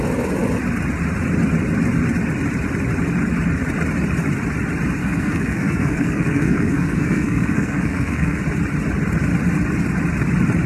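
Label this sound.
motor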